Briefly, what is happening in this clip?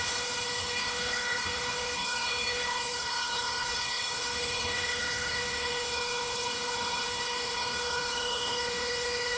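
Black & Decker 20-volt cordless Dustbuster hand vacuum switched on, its motor spinning up within a moment to a steady high whine over a rush of air. It runs on without a break while it vacuums grit and small pebbles off a vehicle's rubber floor mat.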